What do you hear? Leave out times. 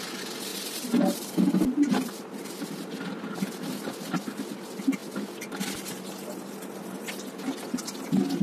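Tap water splashing into and around a copper water pot in a steel kitchen sink, with several clunks of the metal pot knocking against the sink as it is handled.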